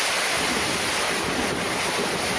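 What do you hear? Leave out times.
Heavy rain falling steadily on a corrugated metal roof, with water pouring off the roof edge.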